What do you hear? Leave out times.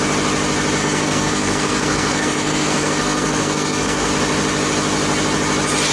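Band sawmill running steadily with a constant machine hum. A hiss.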